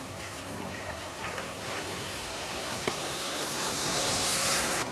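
An old chairlift running at its bull-wheel station: a steady hiss that swells over a few seconds and breaks off about four and a half seconds in, followed by a few sharp clacks.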